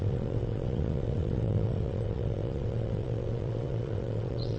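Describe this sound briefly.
Steady low background hum.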